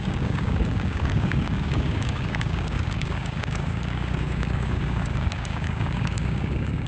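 Steady rain falling, with many close drops ticking and a steady low rumble underneath.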